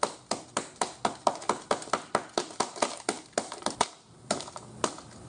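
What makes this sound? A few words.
tablet frame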